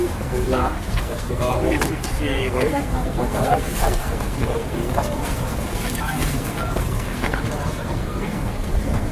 Neudorf Est, Strasbourg, France - Marché aux puces
Marché au puces Stade Strasbourg-Neudorf, déambulation, enregistrement Zoom H4N